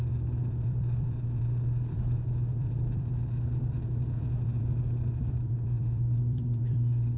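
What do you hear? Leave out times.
Turboprop engines and propellers at takeoff power, heard from inside the passenger cabin: a loud, steady low drone through the takeoff roll and the climb after lift-off.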